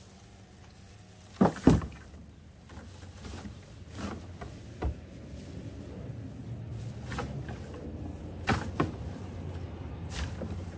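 Dry cut stalks being pitchforked into a plastic wheeled yard-waste cart: a series of knocks and rustles, the loudest a double knock about a second in.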